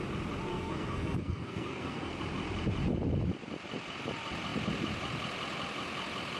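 A pickup truck's engine idling faintly, with a few light clicks and knocks in the second half.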